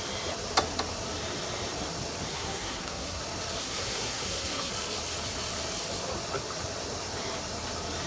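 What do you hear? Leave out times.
Boat engine running steadily under a constant hiss of wind and water.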